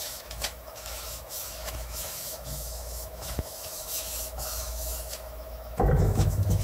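Fingers rubbing and pressing torn paper onto a journal page: a soft, dry paper-on-paper rubbing. A dull thump about five and a half seconds in is the loudest sound, over a faint steady hum.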